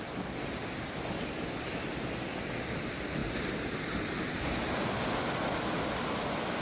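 Ocean surf breaking and washing up a flat sandy beach in a steady, even rush, swelling a little partway through, with wind rumbling on the microphone.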